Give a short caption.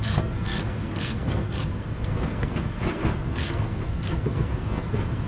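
Hand ratchet driver clicking in short irregular runs as a bolt on the 12-volt battery terminal is turned, over a steady low background rumble.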